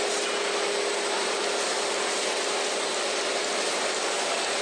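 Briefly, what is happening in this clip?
Toilet-roll and kitchen-towel rewinding line running: a steady machine whir with a steady hum-like tone.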